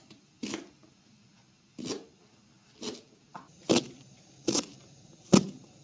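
Kitchen knife chopping green onions on a plastic cutting board: about seven separate knocks of the blade on the board, roughly one a second, the loudest near the end.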